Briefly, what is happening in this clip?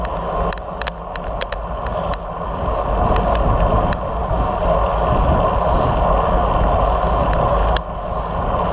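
Wind rushing over the microphone of a camera on a moving road bicycle, with the bike's tyres running on asphalt beneath it. The noise is loud and steady, dipping briefly a few times.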